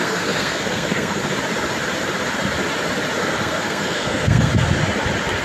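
Steady rush of wind and road noise from riding a small motorcycle at speed, with low wind buffeting on the microphone about four seconds in.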